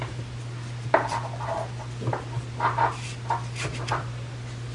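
Soft rustling and rubbing of cloth and cord, several short scrapes in a row, as a cord is pulled to turn a narrow fabric tube into a spaghetti strap. A steady low hum runs underneath.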